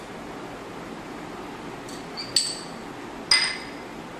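A metal spoon clinking against small glass bowls while ingredients are scraped out: two sharp, ringing clinks about a second apart, the first just after a fainter tap.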